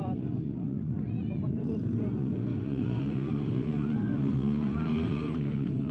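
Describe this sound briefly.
Racing motorbike engines revving and passing, their pitch rising and falling several times, over the talk and shouts of a crowd of spectators.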